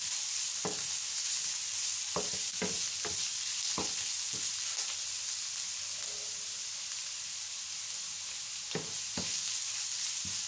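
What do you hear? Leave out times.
Diced beetroot sizzling steadily in a frying pan.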